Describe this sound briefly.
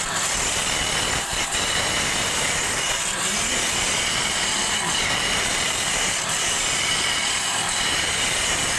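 Wooden hammer handle spinning on a lathe while it is worked by hand: a steady rasping hiss of wood being cut and smoothed.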